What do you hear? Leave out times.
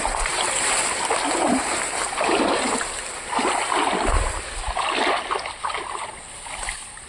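Splashing in shallow, grassy lake water as a cast net is thrown and worked.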